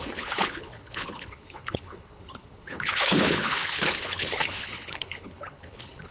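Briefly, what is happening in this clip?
Water splashing and sloshing in a plastic kiddie pool as a dog wades and paws through it.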